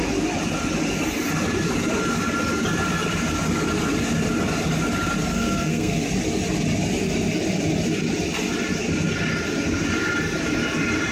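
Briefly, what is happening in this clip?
Steady mechanical rumble and hum of automatic fabric spreading and cutting machines running, with a faint whine that comes and goes.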